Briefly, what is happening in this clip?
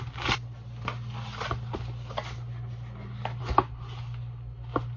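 Plastic bags crinkling and rustling as dry granola is poured out of a glass bottle and bagels are bagged, with a few sharp knocks on the countertop. A steady low hum runs underneath.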